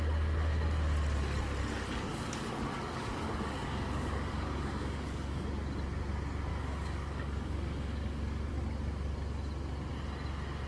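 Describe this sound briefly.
Car driving, its engine and tyres heard from inside the cabin as a steady low rumble with road hiss.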